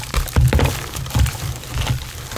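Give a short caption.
Soaked gym chalk reforms squished and crushed between wet hands: soft crumbling and crackling.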